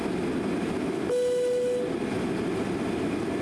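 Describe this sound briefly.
Boeing 767-300 cabin noise on the takeoff roll: the jet engines at takeoff power and the rumble of the runway, heard through the fuselage as a loud, steady roar.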